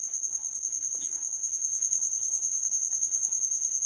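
A cricket chirping in the background: a steady, high trill, evenly pulsed about ten times a second. A faint click about a second in.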